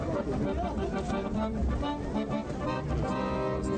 Sofia, Bitaka Flea Market - Bitaka I